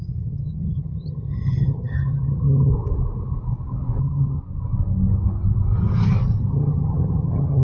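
Low rumble of a moving vehicle driving down the road, its engine and tyre noise growing louder about halfway through, with a brief hiss shortly after.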